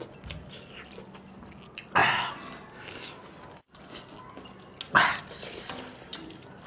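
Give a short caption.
Close-up eating sounds of a man eating mutton curry and rice by hand: chewing and mouth noises, with a few louder ones scattered through.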